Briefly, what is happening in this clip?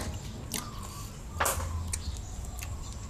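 A person eating by hand at close range.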